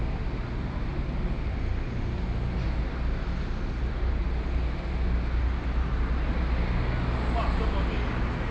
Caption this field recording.
In the temple, Traffic Sound, Hot weather, Opposite the construction site